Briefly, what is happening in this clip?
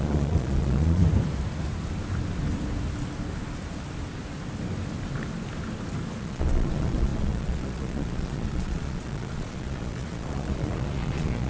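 Rainstorm ambience.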